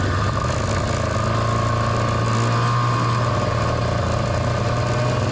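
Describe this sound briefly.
1978 John Deere Liquifire snowmobile's two-stroke engine running steadily under way, its note shifting slightly now and then.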